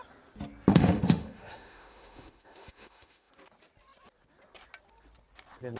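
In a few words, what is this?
chicken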